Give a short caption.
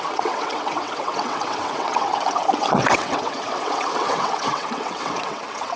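Swimming-pool water heard underwater: a steady, muffled rushing and gurgling that swells and fades slowly.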